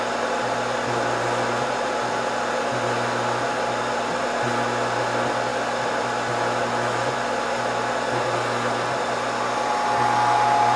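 Steady rushing air from a Scotle IR360 rework station's lower hot-air heater blower and fans, running through the soak stage of a reflow profile, with a low hum underneath that cuts out and back in several times. Near the end a steady higher tone joins and the sound grows slightly louder.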